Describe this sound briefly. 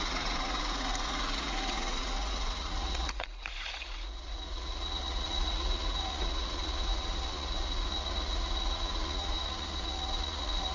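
Supercharged car engine idling steadily on its first start-up after the build, with a constant high-pitched whine over the running.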